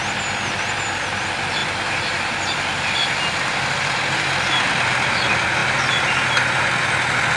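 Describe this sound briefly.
Diesel engine of a Komatsu PC130 hydraulic excavator running steadily while it digs, joined by a six-wheel dump truck's engine.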